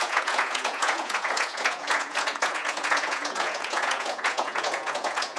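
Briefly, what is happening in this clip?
A small group of people applauding, with many separate hand claps heard in a dense, steady run.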